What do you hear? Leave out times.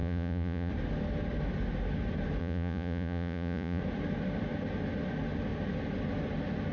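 Steady, even rushing noise inside a car's cabin with a low rumble underneath, unchanging throughout: a ventilation fan blowing hard over the idling engine.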